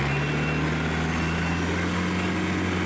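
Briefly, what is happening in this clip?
2005 John Deere 110 tractor loader backhoe's 43 hp diesel engine running steadily while the machine is driven on gravel.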